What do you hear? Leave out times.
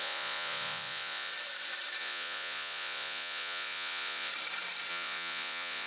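Makita circular saw started and run through one long cut along an aluminium guide track.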